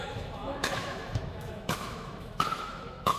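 Pickleball rally: about five sharp pops, each a paddle hitting the hard plastic ball, less than a second or so apart, each with a short ring of echo from the gym.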